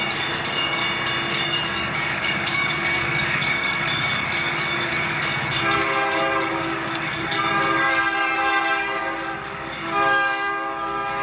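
Southern Pacific diesel freight train rolling slowly as it comes to a stop. About five and a half seconds in, the lead locomotive's air horn sounds a long chord blast, then after a short break a second long blast.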